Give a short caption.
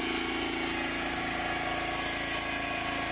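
Engine of a Junior Peterson swingblade sawmill running steadily.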